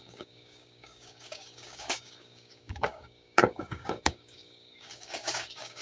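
Small packaged items being handled and set down on a table: a few light knocks and clicks, most of them close together around three and a half to four and a half seconds in, and a soft rustle near the end.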